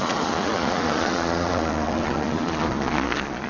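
Steady street traffic noise, with a deeper rumble through the middle as a vehicle goes by and a few short clicks near the end.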